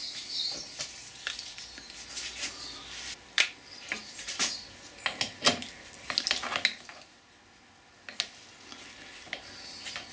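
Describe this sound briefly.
Metal clinks and knocks as a Boxford lathe drive shaft with its cone pulley and bearing carrier is handled and shifted in a bench vise.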